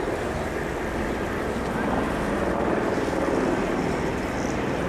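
Steady low rumble of city background noise, mostly distant traffic, with no single sound standing out.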